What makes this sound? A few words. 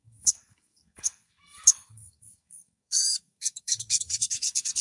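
sunbird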